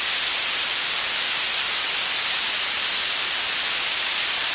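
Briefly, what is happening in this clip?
Steady hiss of static, strongest in the high end, with nothing else standing out: recording noise with no sound events.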